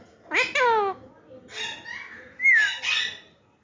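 Alexandrine parakeet squawking while held in the hand: a quick run of falling notes about half a second in, then harsh screeches, the loudest about three seconds in.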